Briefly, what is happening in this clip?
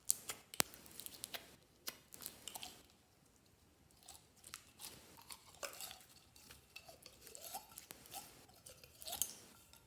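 Hands kneading, squeezing and pulling slime full of glitter flakes, giving sticky crackling and squelching sounds in irregular bursts.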